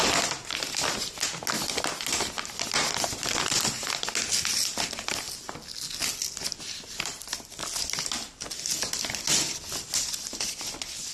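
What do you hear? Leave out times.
Plastic packaging crinkling and crackling as a bag of dried lamb-ear dog treats is opened and handled, in three stretches of rustling with two short pauses.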